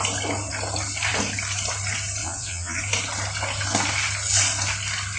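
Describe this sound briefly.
Chicken pieces deep-frying in hot oil in a pot, a steady sizzle dotted with crackles and a few sharper pops.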